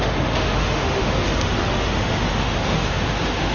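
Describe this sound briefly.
Busy city street ambience: a steady dense hiss over a low traffic rumble.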